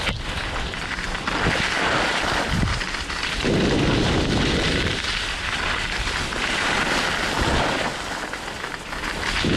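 Wind buffeting a helmet camera's microphone over skis scraping across groomed snow during a downhill run. It is a loud rushing rumble that swells and eases every couple of seconds.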